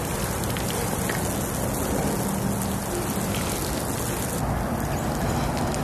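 Pot of ash reshteh broth simmering with a steady hiss of small bubbles as reshteh noodles are stirred in with a wooden spoon, with a few faint ticks. About four seconds in, the hiss changes to a different steady background.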